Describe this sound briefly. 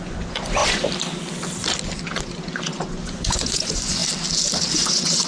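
Small fishing boat on open water: a steady low hum under scattered light clicks and knocks.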